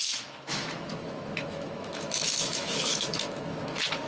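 Instant-film print being peeled apart and handled: a short, loud ripping hiss right at the start, then softer paper rustling and scraping in the middle.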